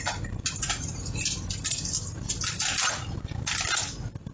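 Hands being wiped clean, a quick series of dry rustling and rubbing strokes, loudest about three seconds and four seconds in.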